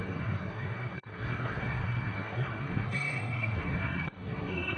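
Loud passing train: a steady rumble of wheels on rail with short high-pitched wheel squeals about three seconds in and again near the end.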